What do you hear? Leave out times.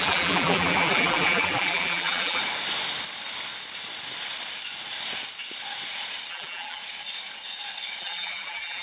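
Freight wagons rolling past on a curve, their steel wheels squealing in several steady high tones over the running noise.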